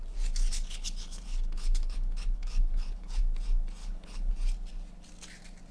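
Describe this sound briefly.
Abrasive sheet rubbed back and forth over a leather edge by hand.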